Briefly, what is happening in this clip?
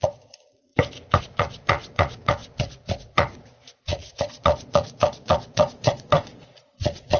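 Chef's knife slicing rolled-up herb leaves into thin strips on a wooden cutting board.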